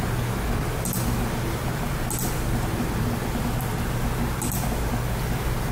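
Computer mouse clicking four times, about a second or so apart; most clicks are a quick double tick of press and release. Under them runs a steady low hum.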